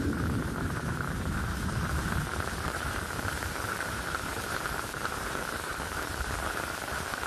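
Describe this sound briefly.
Heavy rain pouring steadily in a thunderstorm.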